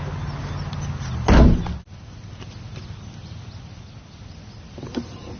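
A car's rear liftgate is pulled down and slammed shut, giving one loud thud about a second in, over a low steady hum.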